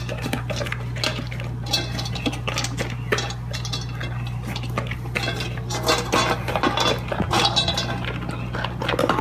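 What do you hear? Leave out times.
A pit bull chewing a bone in a metal bowl: irregular crunches and clacks as teeth and bone knock against the metal, over a steady low hum.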